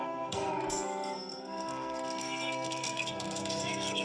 berlin, sonnenallee: o tannenbaum - the city, the country & me: bar, project room 'o tannenbaum'
the city, the country & me: june 3, 2011